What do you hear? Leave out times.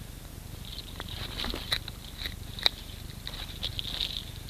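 Low, steady rumble of wind and handling on a gun-mounted camera's microphone as the shotgun is carried and swung.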